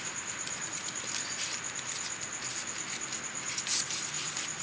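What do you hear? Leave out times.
A cricket trilling steadily, one high pulsing note, over a faint hiss, with a few soft clicks.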